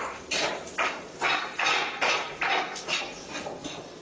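Rhythmic clatter of a kitchen utensil, about two sharp strokes a second, over a steady hiss.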